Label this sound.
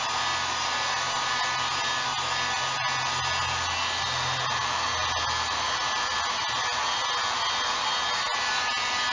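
heat gun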